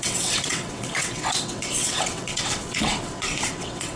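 A utensil clinking and scraping against a ceramic mixing bowl as a wet salmon mixture is stirred, in quick irregular strokes. One stroke about two and a half seconds in is louder.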